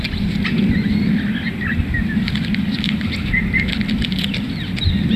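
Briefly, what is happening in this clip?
Bald eagle feeding on a bird carcass in its stick nest: scattered clicks and rustles of beak and nest material over steady low background noise. Short high bird calls come and go in the background.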